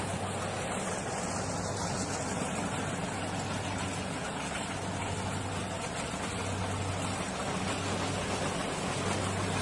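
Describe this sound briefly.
Rice combine harvester running as it cuts rice: a steady engine and threshing noise.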